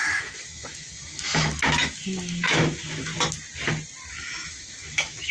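Bread frying in hot oil in a nonstick pan with a faint sizzle, broken by a few sharp clinks of a utensil against the pan, loudest about one and a half and two and a half seconds in. A few short pitched calls sound in the background around the middle.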